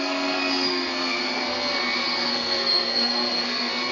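Electric meat grinder motor running steadily under load as chunks of wild hog meat are fed through its auger and fine plate.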